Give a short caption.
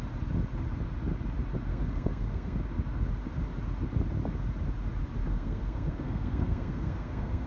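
Steady low rumble of road and engine noise inside the cabin of a 2012 Nissan Sentra 2.0 driving at about 35 to 45 mph.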